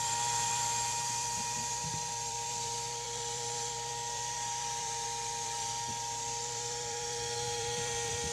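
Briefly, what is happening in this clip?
Small electric motor or fan inside an egg incubator running steadily, a constant whine of several fixed tones over a hiss.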